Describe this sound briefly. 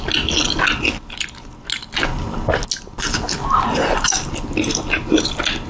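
Biting and chewing fried fish cake (eomuk twigim), with many short, crisp crackles from the fried batter between softer chewing sounds.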